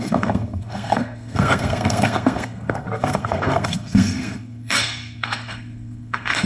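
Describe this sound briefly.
Small metal hot-air gun nozzles clinking against each other and being set down on a table one by one, mixed with plastic zip bags rustling and cardboard being handled. A steady low hum runs underneath.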